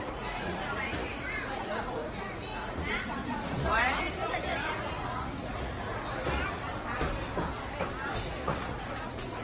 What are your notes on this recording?
Walking through the market, Traffic sound